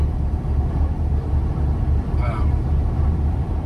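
Steady low drone of a moving vehicle heard from inside its cabin at highway speed: engine and tyre noise.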